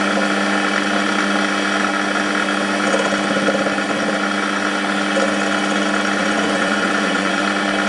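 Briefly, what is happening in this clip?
Small metal lathe running steadily, a low hum with a higher steady whine, while the tool takes a facing cut across a slug of home-cast aluminium.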